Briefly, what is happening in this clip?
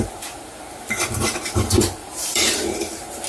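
Kitchen knife cutting through a potato tortilla, the blade clicking and scraping against the plate beneath.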